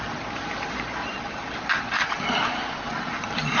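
Steel paperclip wire being bent by hand: two light clicks about a quarter of a second apart, followed by faint handling sounds and another small click near the end.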